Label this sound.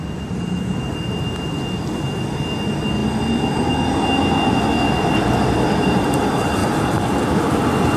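tram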